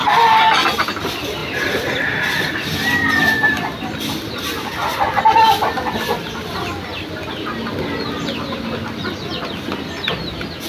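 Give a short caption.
Chickens clucking in short calls scattered through, with a rooster crowing now and then.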